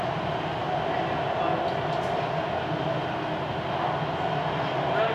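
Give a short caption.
Siemens Inspiro metro train running through a tunnel, heard from inside the driver's cab.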